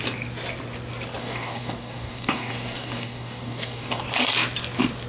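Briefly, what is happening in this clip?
Close-miked eating sounds: quiet chewing of cheesy spaghetti with small wet mouth clicks.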